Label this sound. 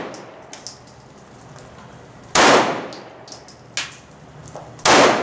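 gunshot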